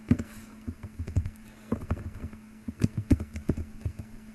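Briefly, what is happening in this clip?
Computer keyboard typing: quick runs of keystrokes with short pauses between them.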